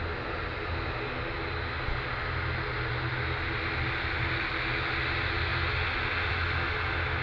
A lot of people are waiting to watch planes take off and land, Aircraft flying through, Traffic Sound
Binaural recordings, ( Proposal to turn up the volume )
Zoom H4n+ Soundman OKM II
Taipei City, Taiwan, 15 February 2014, ~16:00